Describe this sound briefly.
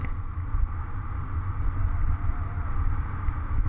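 Mountain bike ridden down a rough dirt trail: a steady rumble of wind and tyres on the helmet-mounted camera's microphone, with the bike rattling and clattering over roots and rocks.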